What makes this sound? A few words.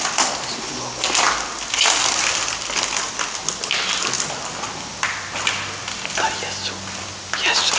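footsteps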